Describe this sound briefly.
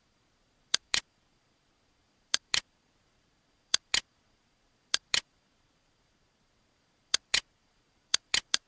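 Computer mouse button clicking, each click a quick double tick, about fifteen of them at irregular intervals over a faint steady hiss.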